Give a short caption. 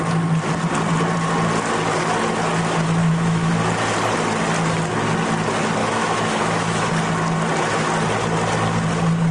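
A boat's outboard motor running steadily at cruising speed, with the rush of the churning wake and wind.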